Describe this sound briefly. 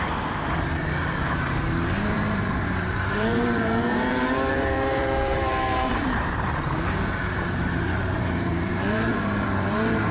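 2002 Arctic Cat ZR500 snowmobile's two-stroke engine running hard through powder snow. Its pitch rises and falls over and over as the throttle is worked, over a steady rushing noise.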